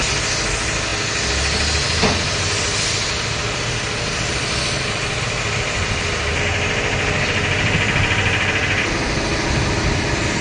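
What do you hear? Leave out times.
Compressed-air spray gun hissing steadily as it blasts a mist of diesel onto a backhoe loader to wash it. An engine is running steadily underneath.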